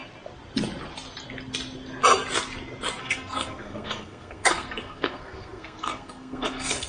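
Scattered clicks, taps and clinks of dishes and utensils being handled at a meal.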